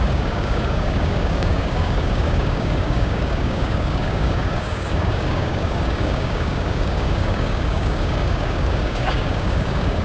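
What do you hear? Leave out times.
Steady low rumble of heavy pulling-tractor engines idling, with no revving and no distinct start-up.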